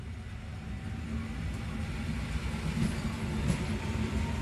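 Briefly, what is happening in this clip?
EN57ALd electric multiple unit pulling away and passing close by. A whine rises in pitch as it gathers speed, over a low rumble of wheels on rail with a few clicks.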